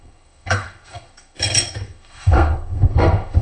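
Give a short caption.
Steel hand tools and engine parts clinking and knocking against a Harley-Davidson Ironhead Sportster flywheel assembly as the new thrust washer is fitted.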